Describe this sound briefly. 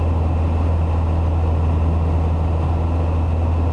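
A Citabria 7ECA light plane's 118 hp four-cylinder engine and propeller running at a steady cruise in low-level flight, a constant loud drone that holds even throughout.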